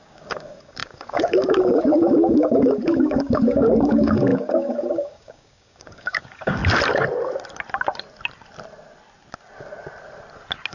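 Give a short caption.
Muffled gurgling and sloshing water picked up by a camera held underwater, with scattered clicks.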